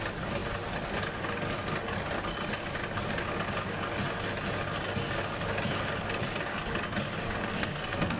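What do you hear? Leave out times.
Electric motor and gearbox of a small copper wire stripping machine running steadily while insulated wire is fed through its blades.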